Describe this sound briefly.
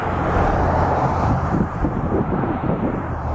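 A car approaching along a highway: steady tyre and engine noise, with a low steady hum underneath.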